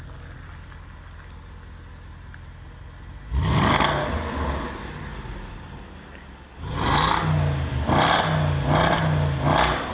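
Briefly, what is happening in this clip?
Range Rover Sport SVR's 5.0-litre supercharged V8 idling.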